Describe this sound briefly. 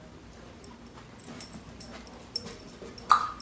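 A dog moving around with the metal tag on its collar jingling in light, scattered clinks.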